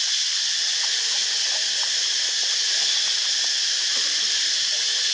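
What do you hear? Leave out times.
A loud, steady high-pitched hiss that does not change, with faint scattered rustles and knocks underneath.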